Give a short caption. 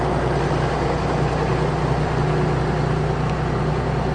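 1958 Oliver 880 tractor's six-cylinder diesel engine running steadily as the tractor drives off, growing slightly fainter as it pulls away.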